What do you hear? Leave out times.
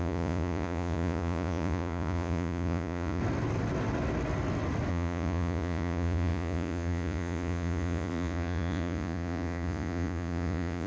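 Steady hum of city traffic, an even wash of engine and tyre noise with no single vehicle standing out.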